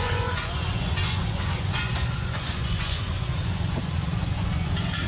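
Steady low rumble of street traffic and engines, with scattered metallic scrapes of the cook working rice across a flat steel griddle. A brief pitched tone sounds right at the start.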